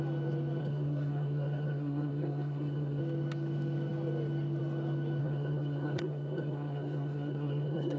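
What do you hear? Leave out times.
Steady cabin drone of a Boeing 737-800 taxiing, its CFM56 engines at idle, heard inside the cabin: an even noise with a strong low hum and several higher steady tones.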